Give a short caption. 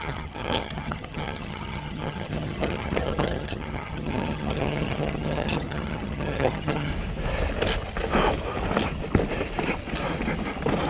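Mountain bike descending a rough, rocky trail: tyres and bike rattling and knocking over rocks, with wind buffeting the microphone.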